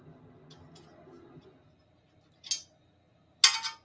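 Hands working a small screw into an onn. tabletop TV stand's leg bracket, trying to get the thread to catch. There are a few faint ticks, a short scrape about two and a half seconds in, and a louder rasping scrape near the end.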